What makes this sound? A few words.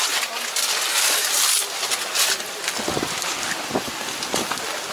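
camera handling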